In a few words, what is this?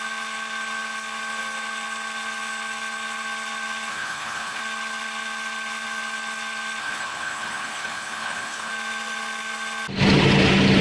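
belt sander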